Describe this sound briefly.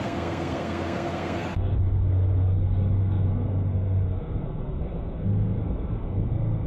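Steady rushing of air and engines inside an airliner's cockpit at cruise, with irregular low bumps.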